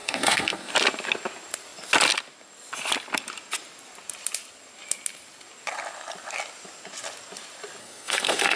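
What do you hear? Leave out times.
Banana leaves rustling and crinkling as they are handled, in irregular bursts broken by sharp clicks and taps.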